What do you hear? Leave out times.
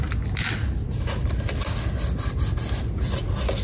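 Clear tape being pulled from a desk dispenser and pressed along a rolled construction-paper tube: a few scattered crinkles and sharp clicks of tape and paper over a low steady hum.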